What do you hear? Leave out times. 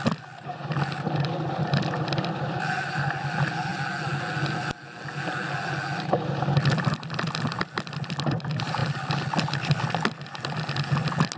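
Mountain bike descending a rough dirt trail: tyre noise and rapid rattling knocks from the bike over bumps and rocks.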